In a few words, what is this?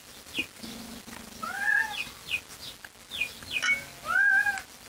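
cat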